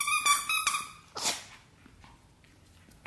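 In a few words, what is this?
squeaky toy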